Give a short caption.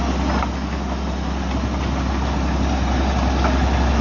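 Rice combine harvester's engine running as the machine drives off, with scattered clanks.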